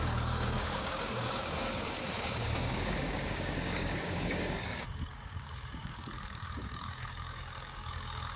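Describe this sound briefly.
Kubota M6040 tractor's diesel engine running steadily under load while plowing.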